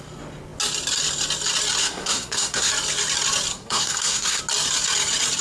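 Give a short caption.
Wire whisk beating a thin achiote and sour-orange-juice marinade in a stainless steel bowl.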